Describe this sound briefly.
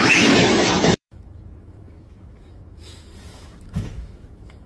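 Two cats caterwauling at each other in long, gliding yowls that build to a loud screech and cut off suddenly. A quieter stretch follows, with a single thump.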